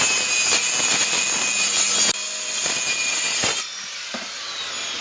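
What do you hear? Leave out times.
Handheld circular saw ripping through a solid wooden panel, a dense, steady cutting noise.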